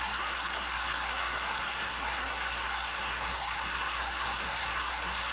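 Steady sizzling of food frying in a skillet, with a few faint pops.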